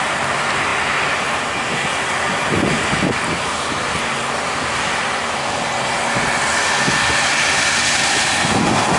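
Claas Lexion 7500 combine harvester at work cutting and threshing barley: a steady, loud mechanical roar of engine, fans and threshing gear. A couple of brief low thuds sound about two and a half seconds in.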